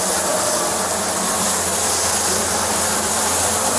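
Boat engine running steadily at speed, a continuous buzzing drone with rushing wind and water noise over it.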